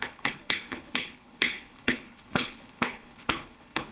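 Long fingernails tapping on tarot cards: a run of sharp clicks, about three a second.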